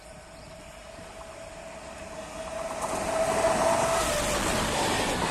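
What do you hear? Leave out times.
Passenger express hauled by a WAP-7 electric locomotive running through a station at about 130 km/h without stopping.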